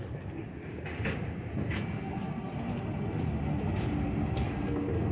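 City street traffic noise: a steady rumble of vehicles that grows slightly louder, with a few short knocks and a louder thump near the end.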